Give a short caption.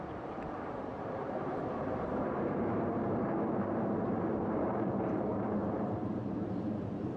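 Jet noise from a formation of Red Arrows BAE Hawk jets climbing with smoke on.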